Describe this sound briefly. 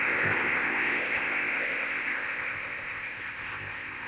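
Tractor's diesel engine running under load as it pulls a rotary tiller through flooded, muddy field soil. The engine speed dips and recovers several times.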